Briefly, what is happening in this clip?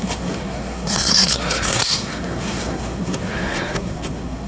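Scissors cutting foam rubber to trim a patch piece, with small handling clicks.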